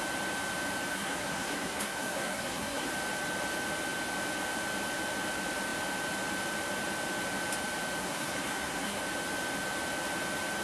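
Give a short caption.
Steady cabin noise of a Boeing 767-300ER airliner in flight.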